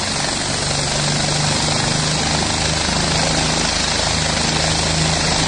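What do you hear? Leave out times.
Bell 427 helicopter's twin turboshaft engines and rotor running on the ground.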